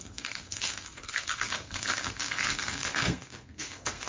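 Clear plastic cellophane sleeve crinkling and crackling in quick, irregular clicks as it is pulled open and slid off a sticker book, thinning out near the end.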